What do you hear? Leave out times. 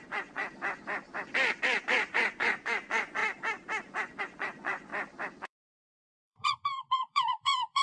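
Ducks quacking.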